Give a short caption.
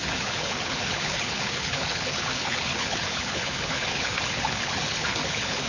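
Steady rush of flowing water from a stream or waterfall, broken by a few sharp knocks or clicks.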